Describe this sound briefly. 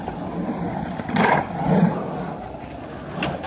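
Skateboard rolling on the concrete walls of an empty backyard pool.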